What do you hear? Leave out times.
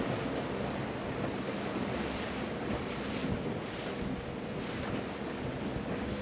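Wind buffeting the microphone over the rush and splash of choppy lake water, with a steady motorboat engine hum underneath.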